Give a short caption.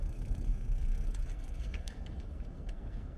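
Dahon Vybe D7 folding bike rolling along a wooden boardwalk: a steady low rumble of the tyres on the planks, with a few light clicks.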